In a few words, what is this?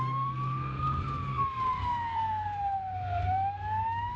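ambulance siren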